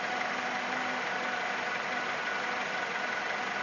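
A car engine idling steadily: an even, unchanging hum.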